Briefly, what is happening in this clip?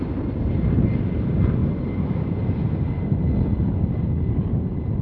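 C-17 Globemaster III's four turbofan engines at takeoff power as the jet lifts off and climbs away.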